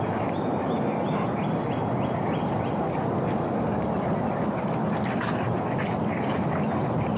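Two dogs play-wrestling on grass, with soft scuffling and mouthing sounds and a few sharp clicks a little past the middle, over a steady background hiss.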